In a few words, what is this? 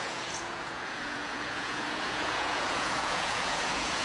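jet aircraft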